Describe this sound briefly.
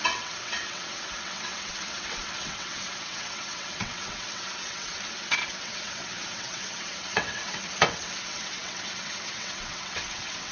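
Shrimp in coconut sauce sizzling steadily in a nonstick skillet on the stove.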